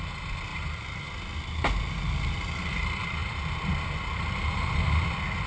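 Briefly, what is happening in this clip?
Motorcycle riding along a dirt road, its engine and wind noise on the mic making a steady rumble.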